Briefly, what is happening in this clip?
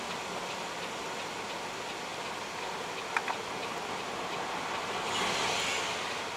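Steady cab noise of a Peterbilt 379 semi truck driving on a wet road in the rain.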